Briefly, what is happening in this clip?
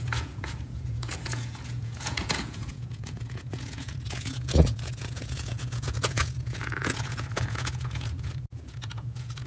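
Cardboard crinkling and scraping while a cardboard cover is pressed onto an electric insect killer's metal case and screwed down with a hand screwdriver: scattered light clicks and rustles.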